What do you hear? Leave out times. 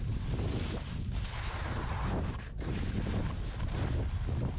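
Wind buffeting the microphone of a skier's worn camera at speed, over the hiss and scrape of skis sliding on packed snow.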